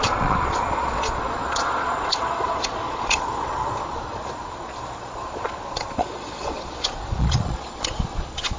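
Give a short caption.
Close-up chewing and mouth sounds of a man eating boiled pork and rice, with many small wet clicks and soft low thumps.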